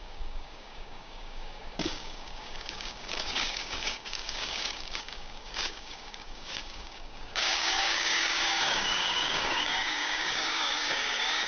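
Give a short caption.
Miniature chainsaw cutting through thick English ivy roots.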